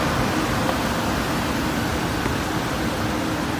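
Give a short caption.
Steady low hum and rumble of a motor vehicle, heard through outdoor background noise.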